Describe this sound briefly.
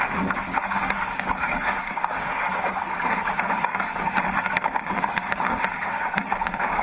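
Water rushing and splashing along the hull of a 505 racing dinghy sailing fast through chop, mixed with wind buffeting the microphone. A loud, steady wash of noise with many small slaps of spray throughout.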